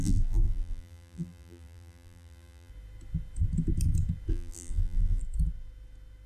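Computer keyboard keys clicking in two short runs of typing: a quick burst about half a second in, and a longer run from about three and a half to five and a half seconds in.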